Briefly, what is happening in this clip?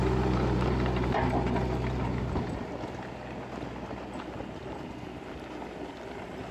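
Kubota KX36 mini excavator's diesel engine running steadily while the hydraulic arm, bucket and slew are worked.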